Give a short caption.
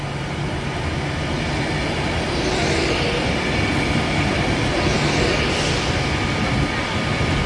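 Class 390 Pendolino electric train drawing slowly into the platform, its coaches running past close by with a steady rumble that grows louder.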